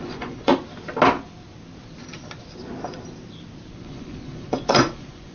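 Sharp clicks and clacks from the small metal and plastic parts of a disassembled e-bike brake lever being handled and fitted together. They come in two pairs, one about half a second in and one about four and a half seconds in.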